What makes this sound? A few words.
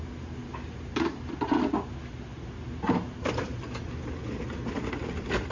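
cooking pots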